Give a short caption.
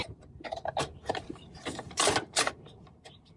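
Plastic clicking, scraping and creaking as a screwdriver and a plastic pry tool work the trim bezel's clips loose from the stock 2008 Toyota Tacoma head unit's metal chassis. The sounds come in irregular bursts, with a few sharper clicks standing out.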